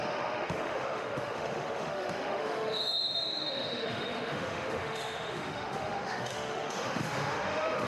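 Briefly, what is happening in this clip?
Indoor basketball game in a large, echoing gym: players' voices overlapping.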